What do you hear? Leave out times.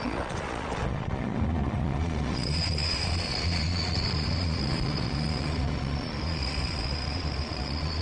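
Passenger trains slowing under braking, in several separate recordings cut together.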